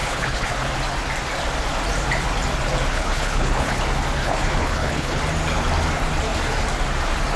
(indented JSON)
{
  "title": "Utena, Lithuania, underbridge study in two parts",
  "date": "2018-07-19 19:40:00",
  "description": "investigating my little town's bridges. the recording is two aural parts mix. the first part - audible evening soundscape under the bridge. the second part - probably fictitious aural scape received from normally unaudible sources with the help of contact microphones anf electromagnetic antenna",
  "latitude": "55.50",
  "longitude": "25.60",
  "altitude": "106",
  "timezone": "Europe/Vilnius"
}